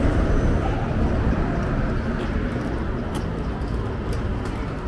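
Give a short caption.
City street traffic.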